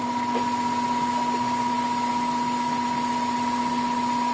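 Toyota 4A-FE 16-valve engine idling, with a steady high-pitched whistle over its running. This is the unusual noise that is still there, which the mechanic traces to the vacuum side: a bad PCV valve and a clogged vacuum passage.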